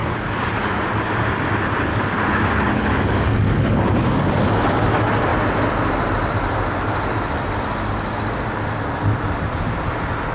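Motorway traffic noise: a passing vehicle's tyre and engine hiss swells to its loudest about four seconds in, then fades back into the steady road noise.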